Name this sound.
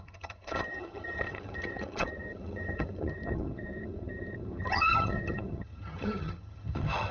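car chime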